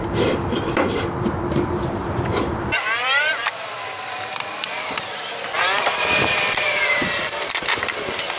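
Workshop handling noises: sharp clicks and knocks from the drawer parts and bar clamps being set, with squeaky gliding tones after an abrupt change about two and a half seconds in.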